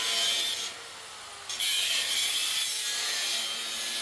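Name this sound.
angle grinder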